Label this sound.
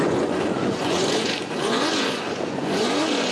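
tractor engine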